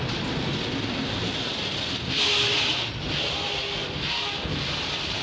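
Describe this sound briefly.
Freight train hauled by a CP 1400-class diesel locomotive rolling directly over the microphone.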